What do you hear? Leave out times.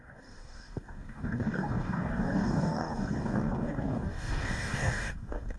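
Scuba diver's breathing through a regulator, heard underwater through a camera housing.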